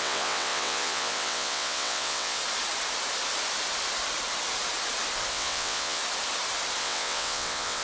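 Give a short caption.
Steady rush of a waterfall splashing down a rock face.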